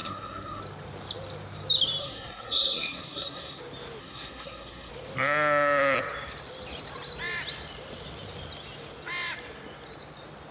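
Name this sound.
sheep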